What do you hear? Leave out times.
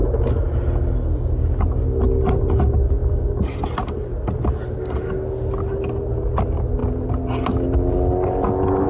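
Distant diesel locomotive horn sounding in long blasts, several notes together in a chord, over a low steady rumble. A few sharp clicks cut in over it.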